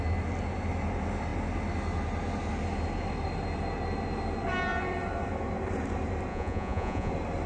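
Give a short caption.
TCDD DE 33000-class diesel locomotive engine (EMD two-stroke V16) running as the locomotive moves slowly.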